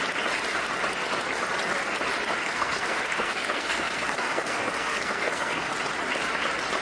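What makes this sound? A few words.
applause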